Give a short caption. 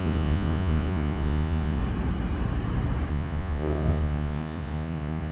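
Amtrak California passenger train with a Siemens Charger diesel locomotive rumbling away down the track, its low rumble slowly fading as it recedes.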